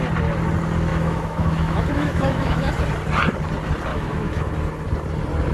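Pickup truck's engine running steadily, with wind and tyre noise, as the truck drives along a dirt trail.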